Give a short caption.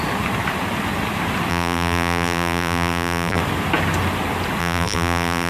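Light rain falling.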